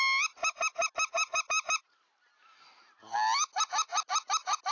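Goose honking in two loud bouts. Each bout is a drawn-out rising honk followed by a fast, even run of short clipped honks, about six a second. The second bout starts about three seconds in.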